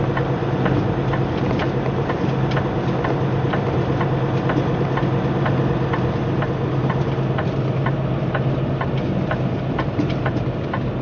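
Semi-truck diesel engine running steadily, heard from inside the cab, with a regular ticking over it, typical of the turn signal flashing for a right turn.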